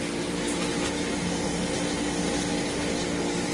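Steady hum and water hiss of reef-tank pumps and circulating water, holding an even level with a low humming tone.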